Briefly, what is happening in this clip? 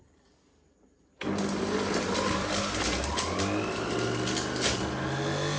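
A few faint knocks.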